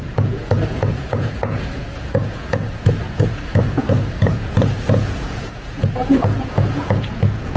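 Cleaver chopping water snake meat on a thick round wooden chopping block: sharp knocks about three a second, with short pauses about one and a half seconds in and about five and a half seconds in.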